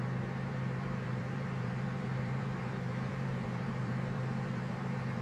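A steady low hum with a faint hiss underneath, unchanging throughout: background machine or electrical noise in the room.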